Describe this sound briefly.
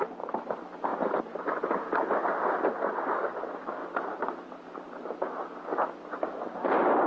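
A horse galloping on a dirt road, its hoofbeats coming as irregular sharp thuds.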